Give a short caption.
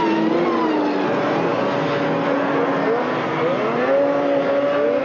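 Several racing snowmobiles' two-stroke engines revving hard at once, their pitches rising and falling as the sleds accelerate and ease off over the snowcross course.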